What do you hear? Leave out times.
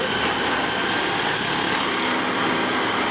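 Plasser & Theurer multiple tie tamper running its tamping demonstration: steady mechanical noise of the machine's engine and hydraulics, with a steady high whine.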